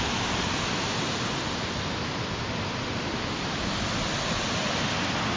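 Waterfall rushing: a steady, even noise of falling water with no breaks.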